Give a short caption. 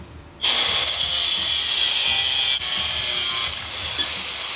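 Kobalt angle grinder with a cutting wheel cutting through a steel steering shaft held in a vise.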